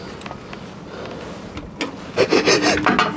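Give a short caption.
Metal key scraping and clicking in an elevator's key-switch lock.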